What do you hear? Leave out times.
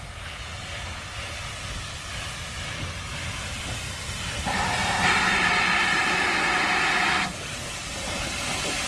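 Steam locomotive hissing and growing steadily louder, broken by two loud bursts of escaping steam that start and stop sharply.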